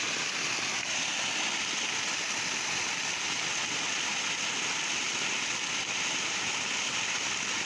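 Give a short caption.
Water gushing steadily out of a borewell pipe and splashing onto the ground in a continuous rush: the well is overflowing after days of continuous rain.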